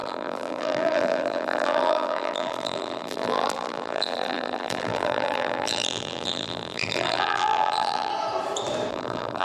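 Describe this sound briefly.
A handball bouncing and thudding on a wooden sports-hall floor during play, with players calling out to each other, echoing in a large gym hall.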